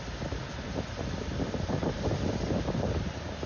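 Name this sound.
travel lift engine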